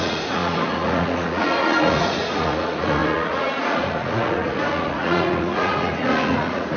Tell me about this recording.
80th anniversary of local library. big band playing, audience and ambience